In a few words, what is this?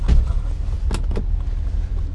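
light switch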